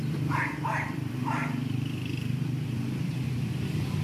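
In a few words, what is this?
engine idling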